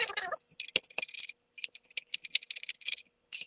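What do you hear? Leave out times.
Small screws being backed out of a bench multimeter's plastic case and handled: a run of light, irregular metallic clicks, scrapes and small rattles.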